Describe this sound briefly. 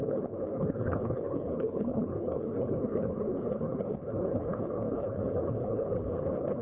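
Underwater sound picked up by a submerged camera: a steady, muffled rumble and gurgle of water and air with a few faint clicks.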